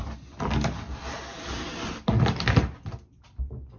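An old peel-and-stick bath mat being pulled off a bathtub floor by hand, its adhesive peeling away and the mat crinkling and rustling in several irregular bursts, loudest a little past two seconds in.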